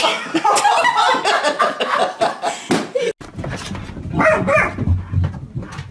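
A small dog in boots scuffling and clicking across a hardwood floor. After that, a dog gives two short barks in quick succession about four and a half seconds in, over a low steady hum.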